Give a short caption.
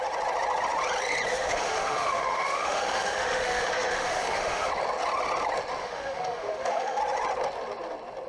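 Traxxas E-Revo brushless RC truck driving, heard from its onboard camera: a steady motor whine that wavers in pitch, over rushing noise.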